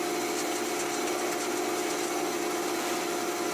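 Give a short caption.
Thickness planer running while maple-and-cherry boards are fed through it, a loud, steady machine noise.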